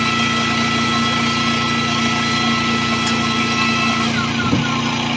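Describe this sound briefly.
A 9500-watt inverter generator's engine running steadily on wood gas, under the load of an electric log splitter.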